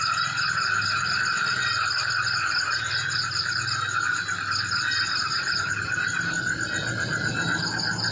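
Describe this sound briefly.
Night chorus of calling insects and frogs: steady, overlapping high trills at several pitches, one of them pulsing rapidly on and off.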